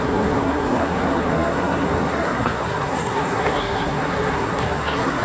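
Steady low outdoor rumble with a faint hum, broken by two sharp knocks, one about two and a half seconds in and the louder one near the end.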